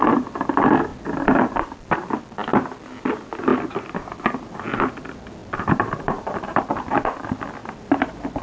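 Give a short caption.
Stiff plastic blister packaging crinkling and crackling in irregular bursts as it is pried apart and the card backing is pulled free.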